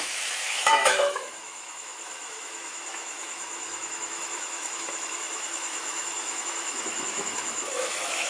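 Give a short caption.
Chicken pieces sizzling as they fry in a non-stick pan.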